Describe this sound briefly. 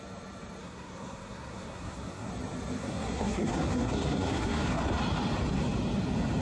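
Diesel-hauled freight train running through a station.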